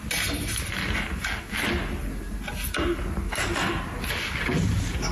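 A few faint clicks and light knocks as a planer's bridge guard over the cutter block is tilted and set by hand, with a low thump near the end.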